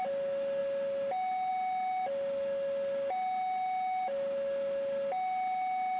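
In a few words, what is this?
siren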